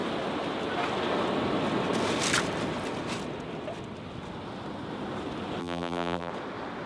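Surf washing onto a shingle beach, a steady rushing that eases a little near the end. A metal clink right at the start as a frying pan is set down on the steel wood-stove top, and another sharp click a couple of seconds later.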